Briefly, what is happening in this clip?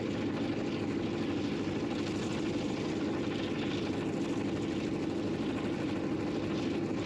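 EMD 567-series two-stroke, Roots-blown locomotive diesel engine running steadily under power as the locomotive moves along, a loud, even sound with no change in speed.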